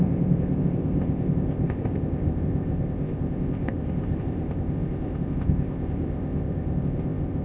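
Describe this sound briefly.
Steady low rumble of a car idling, heard from inside its cabin.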